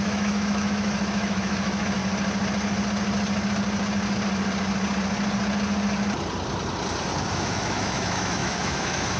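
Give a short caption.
A 2007 Sterling dump truck's diesel engine running with a steady, even hum.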